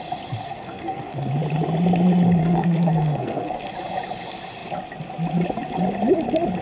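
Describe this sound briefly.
Scuba diver breathing through a regulator underwater.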